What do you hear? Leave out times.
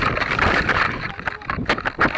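Leaves and twigs rustling and scraping against a model rocket's onboard keychain camera as the rocket is jostled in a tree during recovery. A couple of soft knocks come first.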